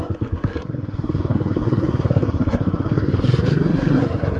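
Motorcycle engine running with an even pulsing beat as the bike rides along. The throttle opens about a second in, and the engine then pulls steadily and louder.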